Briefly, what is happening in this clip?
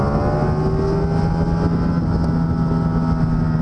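Racing motorcycle engine heard onboard at track speed, running hard under load.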